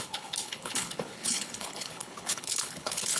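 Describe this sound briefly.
A colt walking on the soft dirt footing of an arena.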